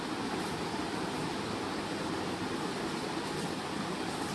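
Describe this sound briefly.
Steady rushing noise, with a few short crackles of plastic wrap as hands press on the plastic-covered hair.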